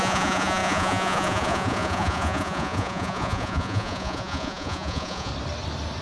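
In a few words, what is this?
truck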